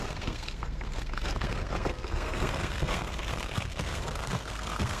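Plastic bags and packaging rustling and crinkling as they are handled and rummaged through, a dense run of crackles over a steady low rumble.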